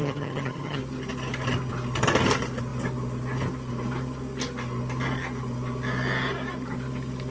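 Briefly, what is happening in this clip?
Diesel engine of a JCB 3DX backhoe loader running steadily under hydraulic load while digging and dumping soil, with a few sharp knocks and rattles of earth and stones.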